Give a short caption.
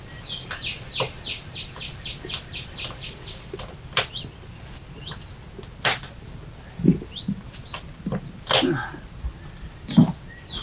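Scattered sharp knocks and clinks from kitchen work during pickling.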